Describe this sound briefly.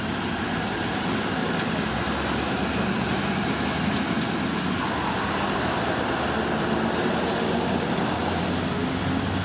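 Heavy lorries' diesel engines and tyres as several trucks drive round a roundabout one after another, over steady road traffic noise.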